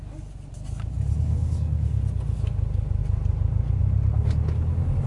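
Low, steady road and engine rumble heard inside a car's cabin while driving on a dirt road, swelling louder about half a second in, with a few faint ticks.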